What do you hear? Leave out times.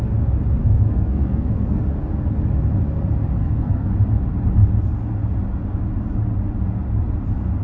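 Car driving: a steady low rumble of engine and road noise, swelling slightly now and then.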